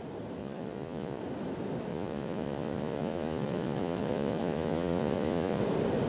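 Steady rumble of surf and wind fading in and growing steadily louder.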